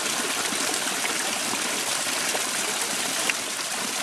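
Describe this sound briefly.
Small garden waterfall pouring over stone into a pond: a steady rush and splash of falling water.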